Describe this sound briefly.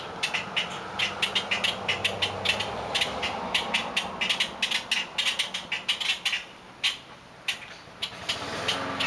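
A flock of grackles giving rapid, harsh chirps and clacks throughout, alarm-calling at an intruder in their territory.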